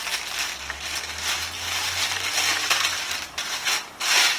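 Thin clear plastic bag crinkling and rustling as it is handled while a piece of modelling dough is put away in it, with a louder crinkle about four seconds in.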